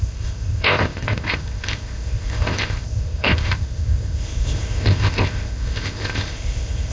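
Cloth of a burial shroud being handled and pulled back, rustling, with scattered soft taps and two sharper knocks, about one and three and a half seconds in, over a steady low hum.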